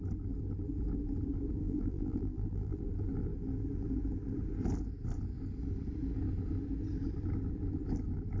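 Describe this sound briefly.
Steady low rumble of wind and road noise from a moving bicycle, with a few faint clicks or rattles.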